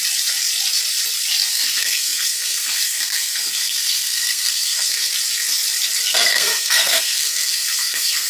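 Whole fish frying in hot oil in a wok, a steady sizzle, with a brief louder clatter about six and a half seconds in.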